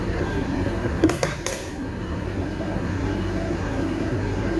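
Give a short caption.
Steady machine hum with a faint constant whine, like a kitchen appliance or air conditioner running.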